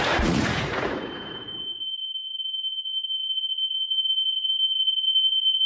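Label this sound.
gunshot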